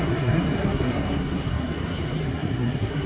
桃米里, 埔里鎮 Puli Township - Ecological pool
Bird calls, Cicadas sound, Traffic Sound
Zoom H2n MS+XY